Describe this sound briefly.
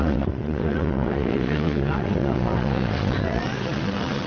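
Helicopter coming in to land: the rotor and turbine run steadily as it descends, touches down on the field and sits with its rotor still turning, and a crowd's voices sound underneath.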